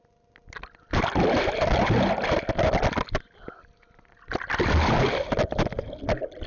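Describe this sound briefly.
Water splashing and gurgling right against a submerged camera as it breaks the surface and goes back under.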